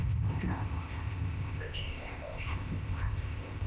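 Inside an MLR electric multiple unit train running between stations: a steady low rumble of the car under way, with faint voices over it.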